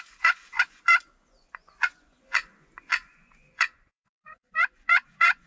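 Hen turkey yelps on a hunter's turkey call: a run of about six quick yelps, then four slower, spaced-out ones, then another fast run near the end.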